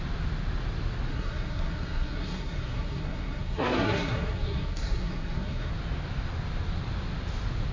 in the Park, Very hot weather, Traffic noise
22 June 2015, ~15:00